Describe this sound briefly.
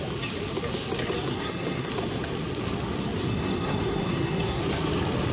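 Uttapams frying on a large flat griddle with a steady sizzle.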